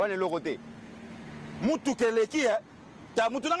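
A man speaking in three short bursts. Between his phrases a steady low engine hum from a road vehicle runs on, dropping slightly in pitch just before the second burst.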